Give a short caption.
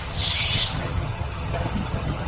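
Rottne H21D harvester at work: a steady low rumble from its 9-litre John Deere diesel.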